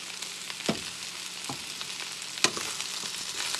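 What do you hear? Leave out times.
Sliced zucchini and ground meat sizzling in a hot skillet with freshly added olive oil.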